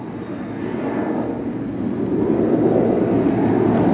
Sound effects > Other mechanisms, engines, machines
BAe 125-800A, Takeoff, from local airport 2.77 miles away. Recorded with SONY IC Recorder. Mod. ICD-UX560F